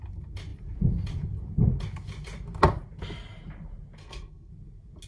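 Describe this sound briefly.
Small clicks and light knocks of a screwdriver and tiny screws against the plastic shell of a DJI Mavic Air drone as it is screwed back together.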